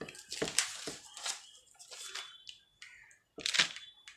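A stirring rod tapping and scraping against a glass beaker while castor oil is mixed with sulfuric acid to make Turkey red oil. The taps are irregular, with a louder cluster near the end.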